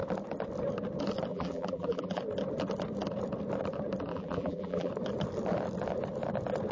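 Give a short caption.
Land Rover engine running steadily with road noise as the vehicle drives, a continuous loud drone with many short irregular crackles over it.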